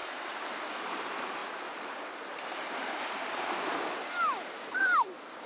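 Steady noise of sea surf and wind. Two short high cries come about four and five seconds in.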